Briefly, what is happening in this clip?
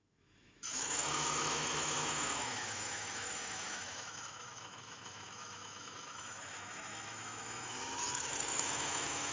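Four small brushless quadcopter motors with propellers, driven by Emax Simon 12A speed controllers, spinning up and winding down again and again as the throttle is varied, over a high steady whine.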